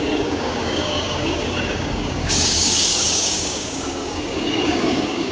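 Northern Class 158 diesel multiple unit running past close by, its underfloor diesel engines humming steadily under the rumble of the coaches on the rails. A loud hiss starts suddenly about halfway through and fades over about two seconds.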